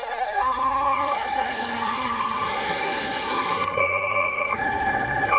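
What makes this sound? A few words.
police siren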